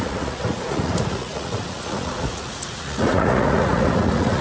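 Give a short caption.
Heavy thunderstorm.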